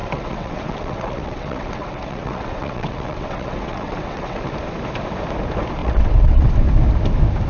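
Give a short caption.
Steady rain falling on an RV, heard from inside the cab.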